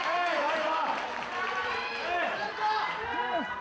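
Several voices shouting drawn-out yells that rise and fall in pitch, overlapping one another over a steady crowd hum in a large hall.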